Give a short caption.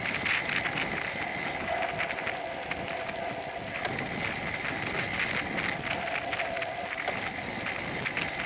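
Riding noise picked up by a bicycle-mounted Cycliq camera on the move: a steady rush of wind and road vibration with a constant high whine, peppered with rapid small rattling clicks as the bike goes over the road surface.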